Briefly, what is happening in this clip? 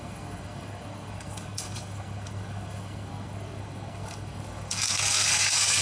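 Dry fusilli pasta poured from a bowl into boiling water in a rice cooker pot.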